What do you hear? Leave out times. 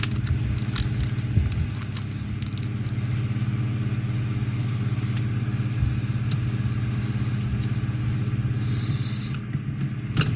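Scattered small clicks and taps as small screws and plastic model parts are handled and fitted.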